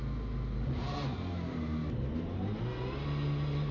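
Supercharged 300-horsepower jet boat engine running hard under way, its note climbing in the second half as it revs up.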